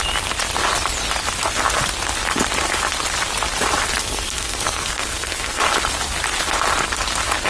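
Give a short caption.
Rain falling on an umbrella held overhead: a dense, irregular scatter of sharp drop ticks over a steady hiss of rain.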